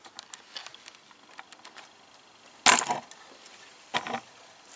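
Light clicks and ticks of a plastic scale model being handled, with a louder knock about three seconds in and a second one just over a second later.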